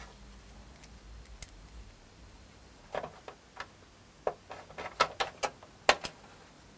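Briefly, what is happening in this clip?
Screws being driven into a PS4's case.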